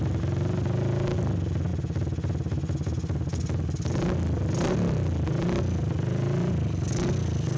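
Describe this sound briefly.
Honda GL motorcycle's single-cylinder four-stroke engine running loud through a Kawahara aftermarket racing muffler.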